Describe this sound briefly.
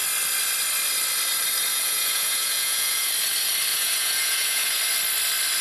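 Evolution R210SMS sliding mitre saw running at full speed with a diamond blade, grinding steadily through a perforated clay brick.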